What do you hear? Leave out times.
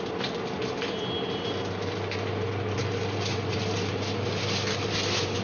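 Spoon stirring curd and buckwheat flour together in a bowl for kadhi batter, giving faint irregular scraping. A steady low hum runs underneath.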